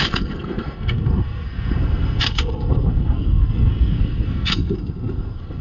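Shotgun fired three times, about two seconds apart, each shot a sharp crack, over steady wind rumbling on the microphone.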